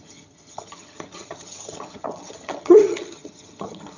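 Marker pen scratching on paper in short handwriting strokes, with a brief laugh about three seconds in.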